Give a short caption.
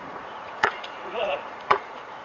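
A basketball bouncing on an outdoor court.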